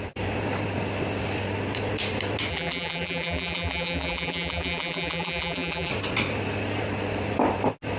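Rapid run of small metallic clicks, about five or six a second for roughly four seconds, from a metal air fitting being worked by hand on the end of a rubber air hose. A single louder knock comes near the end.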